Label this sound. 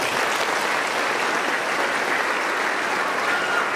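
applause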